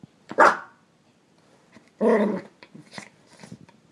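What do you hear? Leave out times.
Maltese dog play-fighting with its donut bed.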